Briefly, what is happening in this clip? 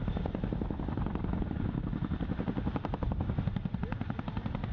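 Boeing CH-47 Chinook tandem-rotor helicopter flying low and slow past.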